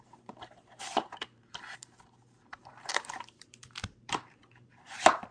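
Trading-card packaging handled by hand: irregular crinkles, crackles and tearing of foil and plastic wrapping, with the loudest crackle near the end.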